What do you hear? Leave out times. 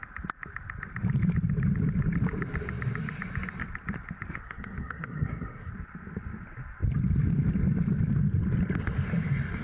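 Underwater breathing of a diver.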